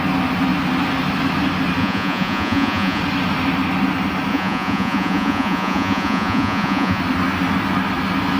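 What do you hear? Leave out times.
Sukhoi Superjet 100's auxiliary power unit running with a steady low drone and hum, the jet parked with its beacon on before engine start.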